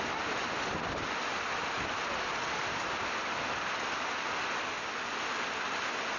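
Steady rushing of water churning out from under a dam, a continuous even noise with no break.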